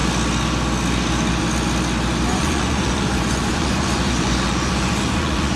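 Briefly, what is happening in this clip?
Steady low drone of aircraft engines on an airport ramp, holding even throughout.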